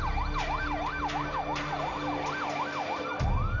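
Emergency-vehicle siren in a fast yelp, its pitch rising and falling about two and a half times a second, over a low rumble. It cuts off near the end as a voice begins.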